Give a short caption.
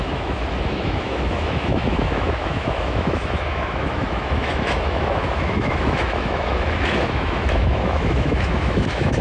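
Steady mechanical rumble of a stone-crushing plant running: crushers, conveyors and screens heard as one continuous industrial din.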